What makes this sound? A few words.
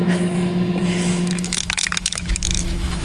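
scraping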